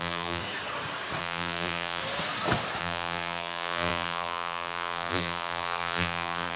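Several 1/10-scale electric 2WD RC buggies racing: their motors whine, gliding up and down in pitch as the cars accelerate and brake. Occasional sharp knocks come from the cars on the track.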